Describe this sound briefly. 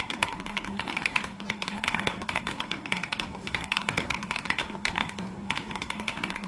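Fast, continuous typing on an Akko ACR64 mechanical keyboard, a dense run of key clacks. The sound alternates between Akko Custom Silver and Dareu Blue Sky V2 switches. A steady low hum runs underneath.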